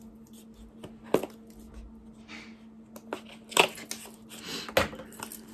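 A cardboard perfume box being handled and opened: a few sharp clicks and taps with soft rustling of the packaging between them.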